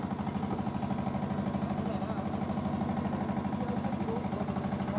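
An engine running steadily close by: a low, even throb with a fast regular pulse, under faint voices.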